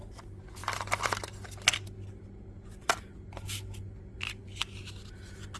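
Cardboard box and paper insert of a Quad Lock vibration dampener being opened and handled: scattered rustles and short clicks, busiest about a second in, over a steady low hum.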